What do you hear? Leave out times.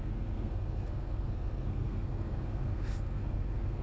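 In-cab sound of a Cat 390F excavator's C18 diesel engine running steadily.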